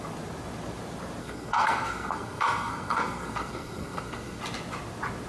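Irregular plastic clicks and knocks from a dome security camera being handled and pressed onto its plastic mounting box, the loudest a pair about one and a half seconds in and another just under a second later, with fainter clicks after.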